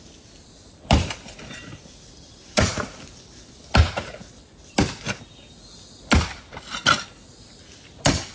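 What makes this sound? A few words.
hoe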